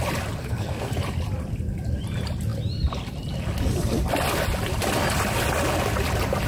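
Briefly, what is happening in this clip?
Water splashing as people swim.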